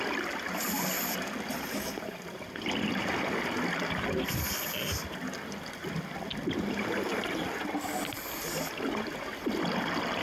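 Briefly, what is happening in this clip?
Scuba diver's regulator breathing heard underwater.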